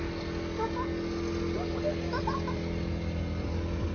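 A steady low mechanical hum with a constant tone running through it.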